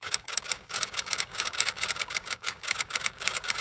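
Rapid typing on a keyboard: a fast, uneven run of key clicks, many a second.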